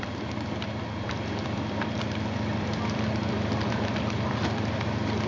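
Large wooden sawmill building burning, with irregular crackling and popping over a steady rushing noise. A steady low hum runs underneath.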